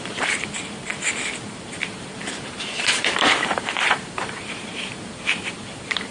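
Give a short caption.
Paper pages of a small CD lyrics booklet being handled and leafed through by hand: irregular rustles and crinkles in clusters.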